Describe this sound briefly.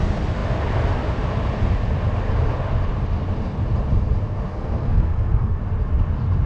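Steady wind rush on the microphone and road rumble from a fat-tyre bike rolling along asphalt, heavy at the low end.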